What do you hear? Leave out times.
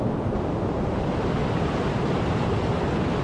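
A river rapid rushing steadily over rocks.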